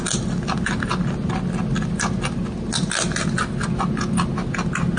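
Holland lop rabbit chewing a green vegetable stalk close to the microphone: short, crisp crunching clicks, about three a second.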